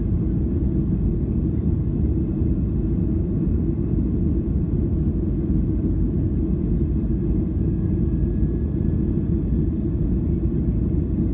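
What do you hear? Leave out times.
Cabin noise inside a Boeing 737-800 taxiing: a steady low rumble from its CFM56-7B engines at taxi thrust, with no spool-up.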